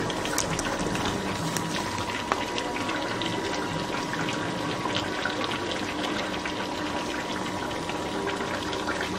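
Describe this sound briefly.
Chicken curry simmering in a pan in the juices the meat has released: a steady sizzle and bubbling with small crackles, over a faint steady tone.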